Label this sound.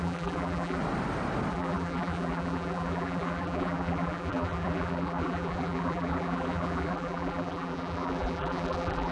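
road traffic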